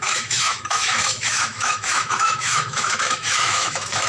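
Scissors cutting through folded paper along a drawn pattern line, a steady run of snips at about three or four a second.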